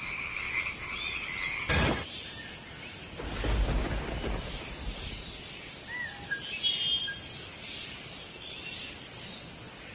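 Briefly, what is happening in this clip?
Natural outdoor ambience of frogs croaking with birds chirping over a steady background hiss.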